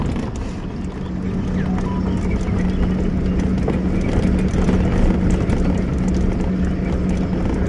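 Safari vehicle driving on a rough dirt track: low rumble of the engine and tyres on gravel, with a steady engine hum setting in about half a second in and scattered small rattles and knocks.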